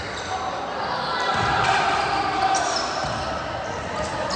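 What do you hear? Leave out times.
Basketball dribbling and bouncing on a hardwood court during play, with indistinct voices of players and spectators echoing in a sports hall.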